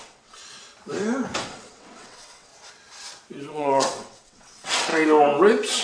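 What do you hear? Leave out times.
Thin wooden wing ribs of ply and balsa clattering as they are handled and laid down on a building board: scattered sharp clicks and light knocks throughout. A man's voice comes in at times between them.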